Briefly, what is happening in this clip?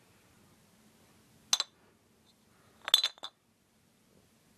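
Glass drink bottles clinking against each other as they are handled.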